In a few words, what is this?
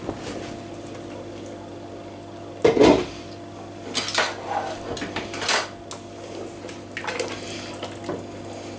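cooking pot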